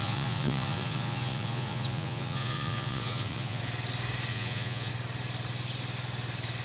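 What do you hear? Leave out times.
ATV engine running at a steady low speed as it tows a wheeled wooden deer stand away, gradually getting fainter.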